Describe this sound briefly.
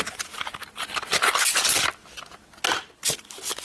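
Small cardboard box of a Tomica die-cast toy car being opened and handled.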